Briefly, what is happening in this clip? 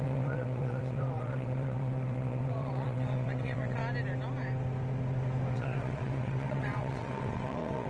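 Combine harvester running steadily while harvesting alfalfa seed, heard from inside the cab: a loud, even drone with a strong low hum and overtones.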